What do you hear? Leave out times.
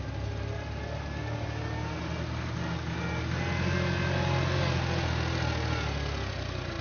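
Farm tractor's diesel engine working under load as it hauls a trolley heaped with sand through loose sand, its pitch rising and falling with the throttle.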